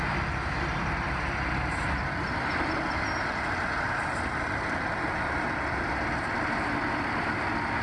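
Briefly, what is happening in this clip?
Heavy diesel engine running steadily: a constant low drone with a faint steady whine above it.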